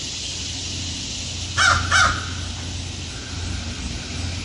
Sound effects > Animals
BIRDCrow-Samsung Galaxy Smartphone, CU and Distant American, Cawing, Faint Cicada Hiss Nicholas Judy TDC
American crows cawing up close and distant with faint cicada hiss.
distant, caw